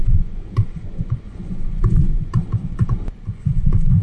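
Stylus tapping and scratching on a writing tablet during handwriting: irregular light clicks and soft knocks.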